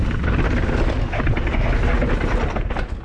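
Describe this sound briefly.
Mountain bike riding fast down a cobblestone path: tyre rumble and rattling of the bike, with wind buffeting the microphone.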